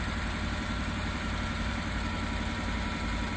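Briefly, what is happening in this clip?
2006 Ford F-150 pickup's gasoline engine idling steadily under an open hood.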